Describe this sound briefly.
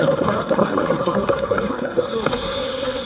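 A scuba diver breathing through a regulator underwater.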